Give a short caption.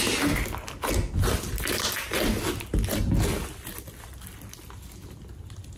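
Hands squeezing and kneading a large glossy slime, making crackling, clicking pops in three stretches with quieter pauses between.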